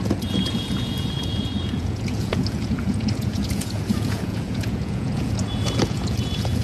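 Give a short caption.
Water sloshing and splashing with scattered small clicks over a steady low rumble like wind on the microphone.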